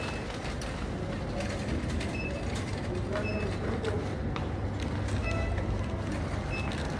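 Wire shopping trolley rolling and rattling across a tiled shop floor as it is pushed, a steady low rumble. Short high tones sound now and then above it.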